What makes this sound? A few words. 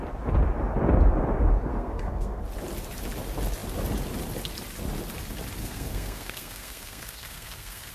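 thunderstorm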